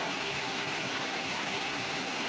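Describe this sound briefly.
Heavy rain pouring down in a steady hiss, with traffic driving through floodwater on the road: engines running and tyres splashing through the water.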